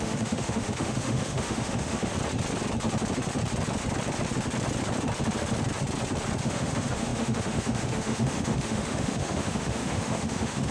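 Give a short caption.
Supercharged nitromethane-burning V8 of a front-engine dragster running through open individual exhaust pipes at idle, a loud, rapid, crackling rattle of firing pulses.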